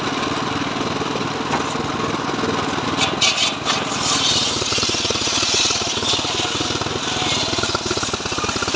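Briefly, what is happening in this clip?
Homemade engine-driven sliding-table circular saw running steadily while ripping mahogany boards.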